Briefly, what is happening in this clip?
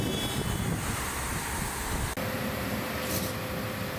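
Diesel engines of concrete pump and mixer trucks running steadily during a concrete pour.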